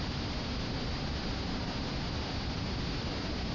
Ascolto il tuo cuore, città. I listen to your heart, city. Several chapters **SCROLL DOWN FOR ALL RECORDINGS** - Stille Nacht Dicembre 2020 in the time of COVID19: soundscape.
"Stille_Nacht_Dicembre_2020 in the time of COVID19": soundscape.
Chapter CXLVI of Ascolto il tuo cuore, città. I listen to your heart, city
Monday, December 14th 2020. Fixed position on an internal terrace at San Salvario district Turin, more then five weeks of new restrictive disposition due to the epidemic of COVID19.
Four recording of about 6’ separated by 7” silence; recorded between at 11:07 p.m. at 23:46 p.m. duration of recording 24’20”